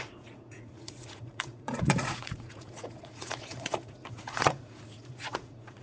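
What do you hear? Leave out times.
Upper Deck hockey card hobby box being opened by hand: cardboard flaps and card packs handled and set down on a glass counter, with scattered taps, clicks and rustles.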